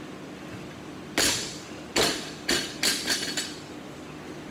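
Loaded barbell with rubber bumper plates dropped from overhead after a snatch. It hits the floor about one and a half seconds in and bounces three more times, each bounce closer to the last, ending in a short rattle of the bar and plates settling.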